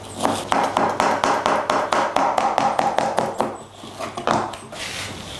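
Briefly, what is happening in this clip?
Knife cutting an onion on a cutting board: scattered knocks and clatter.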